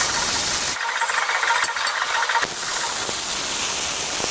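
Wire-feed welder arc crackling and hissing steadily as a steel tab is welded onto a steel tube beam, the texture of the crackle changing a couple of times.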